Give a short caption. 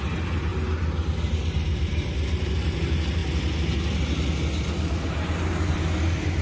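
Combine harvester running steadily at work: a loud, even engine drone.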